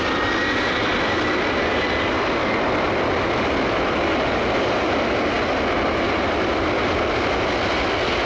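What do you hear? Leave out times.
Boeing 747-400F jet engines at take-off thrust.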